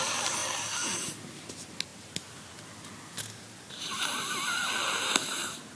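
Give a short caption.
A young child snoring in his sleep.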